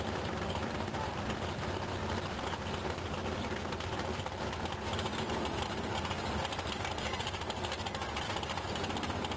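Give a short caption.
Loud drag-race engines running steadily near idle at the starting line, among them the alcohol-burning 406 cubic-inch small-block Chevy of an altered dragster.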